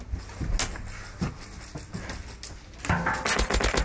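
Airsoft rifle firing a rapid full-auto burst about three and a half seconds in, after a few faint clicks.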